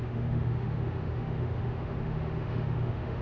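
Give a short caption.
Steady low mechanical hum, even and unchanging throughout.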